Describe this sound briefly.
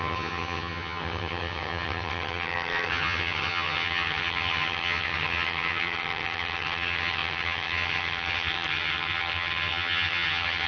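Massey Ferguson 385 tractor's diesel engine running steadily under load while pulling a chisel cultivator through dry soil.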